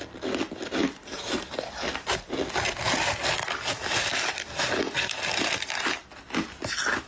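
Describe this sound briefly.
Shaved and refrozen ice being chewed: a dense, continuous run of sharp crunches and crackles as the ice breaks between the teeth.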